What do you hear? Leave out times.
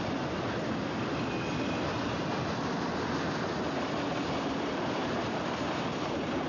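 CSX freight train of autorack cars rolling past close by: a steady rumble and clatter of steel wheels on rail.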